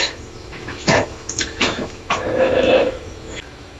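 A man's faint breathing just after a heavy lift: a short sharp exhale about a second in, a few small clicks, then a longer soft breath out.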